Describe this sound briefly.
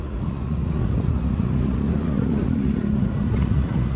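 Motorcycle engine running under way, its pitch rising and falling a few times.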